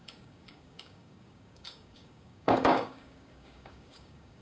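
Light metal clicks and scrapes of a screwdriver working old grease out of a die-cast mixer gearbox housing, then one loud metallic clunk with a brief ring a little under three seconds in as metal is set down on the workbench.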